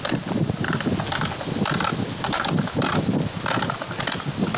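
Irregular metallic clicks and short rattles from a Fabarm L4S 12-gauge semi-automatic shotgun as its forearm is taken off for cleaning.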